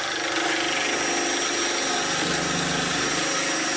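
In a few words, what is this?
cordless drill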